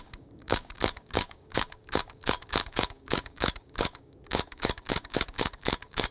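DPMS / Panther Arms SBR CO2 BB rifle fired rapidly in semi-automatic, one shot per trigger pull: a string of about twenty sharp gas-powered cracks at roughly three a second.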